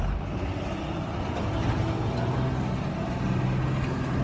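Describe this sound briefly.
Heavy machinery engine running.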